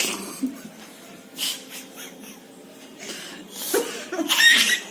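Young girl laughing breathily behind her hand in a few short bursts, loudest near the end.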